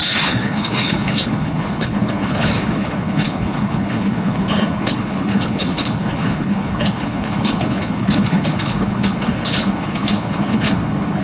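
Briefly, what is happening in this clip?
Small stainless steel toy pots, lids and utensils clinking and clattering as they are picked up and set down.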